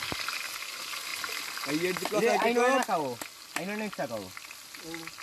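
Sliced onions and green chillies frying in hot oil in a steel kadai: a steady sizzle.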